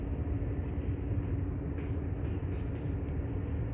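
Steady low rumble of a large room's background noise with a faint constant hum, and a few faint rustles and clicks.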